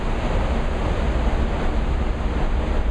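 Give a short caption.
Churning white water of a cruise ship's wake rushing steadily, with wind buffeting the microphone.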